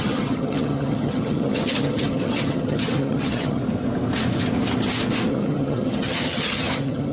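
Aluminium foil crinkling and crackling in bursts as it is handled and peeled back from a foil pan, over the steady hum of the pellet grill's fan running.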